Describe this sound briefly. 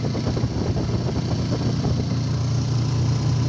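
Motorcycle engine of a tricycle (motorcycle with sidecar) running steadily on the move, heard from the sidecar, with road and wind noise.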